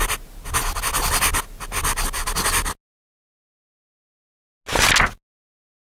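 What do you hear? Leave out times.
Pen scratching across paper in several runs of strokes.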